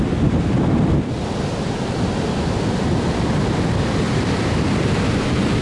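Ocean surf breaking and washing up a sandy beach, with wind buffeting the microphone. About a second in the low rumble eases and the hiss of foamy water running over the sand comes forward.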